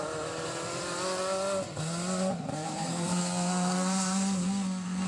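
Autocross car's engine running hard at high revs as it drives the dirt circuit, with a short break about one and a half seconds in where the pitch drops, as at a gear change, before it climbs and holds high again.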